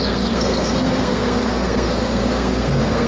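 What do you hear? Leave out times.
A swarm of honeybees buzzing as a steady drone, many bees in flight around a hive where the swarm is clustered and moving in.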